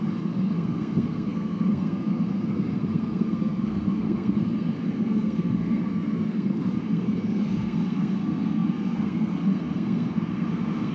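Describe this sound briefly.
Propane burner on a metal-melting furnace running steadily with a constant, low rush of flame and air. The burner is set to run rich.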